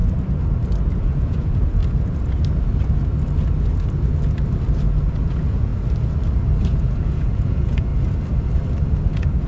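Steady low rumble of wind buffeting the microphone, with scattered faint ticks.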